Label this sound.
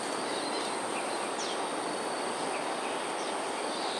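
ambient noise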